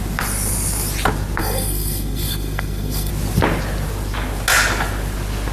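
Chalk on a blackboard: a few sharp taps and a brief high scratch about half a second in as figures are written, then a louder single knock near the end.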